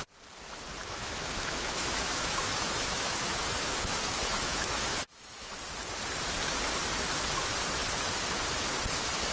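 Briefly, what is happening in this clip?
Steady rain hiss.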